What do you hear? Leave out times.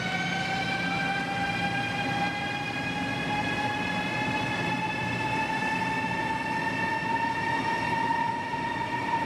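Siemens Velaro CRH3C high-speed electric train pulling away.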